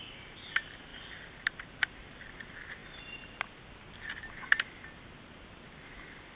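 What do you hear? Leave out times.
Sparse light clicks, some in quick pairs and triplets, as a chainsaw chain is handled and pulled round the bar by gloved hands during hand filing. Faint bird chirps behind.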